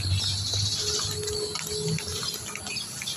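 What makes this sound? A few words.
birds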